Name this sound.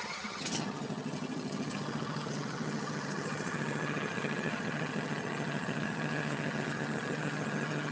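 tractor engine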